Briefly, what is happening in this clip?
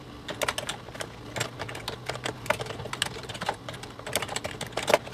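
Typing on a computer keyboard.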